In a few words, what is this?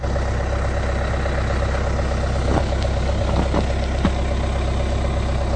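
car engine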